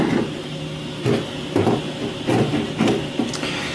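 Plastic DIN-rail housings of PLC controller boards being slid across a tabletop and pushed against each other, giving a handful of light, irregularly spaced knocks and clicks.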